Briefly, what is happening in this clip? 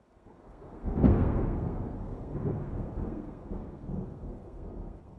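A thunderclap.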